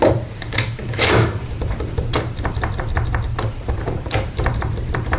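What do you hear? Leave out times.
A key blank being wiggled in an Asec euro profile cylinder lock to make the pins mark it for impressioning.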